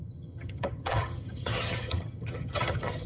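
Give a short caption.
Stampin' Up sliding paper trimmer cutting a sheet of patterned paper: a few sharp clicks as the paper and cutting head are set.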